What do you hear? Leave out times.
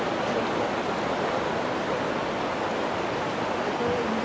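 Steady rushing noise of the flooded Jizera river's fast brown current.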